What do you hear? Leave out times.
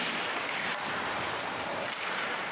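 Steady rushing noise picked up by a helmet camera on a skating hockey player: skate blades scraping the ice and air rushing over the microphone. A few faint clicks sound through it.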